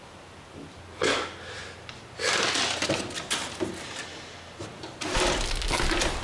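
Handling noises from someone working with objects at a bench: a single sharp knock about a second in, then rustling and small clattering that grow louder near the end, with a low hum coming in underneath.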